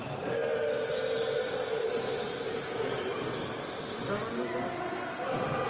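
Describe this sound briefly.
A basketball bouncing on a hardwood court during live play, with voices from players and spectators carrying through the hall.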